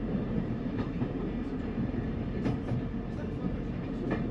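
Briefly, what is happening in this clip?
NER Autocar railcar running along the line, heard in its driving cab: a steady rumble and hum of the running gear and power unit, with irregular sharp clicks and knocks.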